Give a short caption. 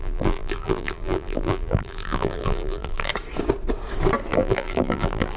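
Close-miked crunching and chewing of shaved ice mixed with milk powder: a dense, continuous stream of small crisp crackles, with a metal spoon scraping the inside of a plastic blender jug.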